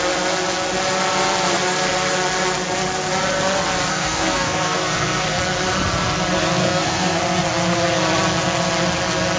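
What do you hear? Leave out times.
DJI Phantom 3 Advanced quadcopter in flight: its four electric motors and propellers give a steady multi-toned buzzing whine.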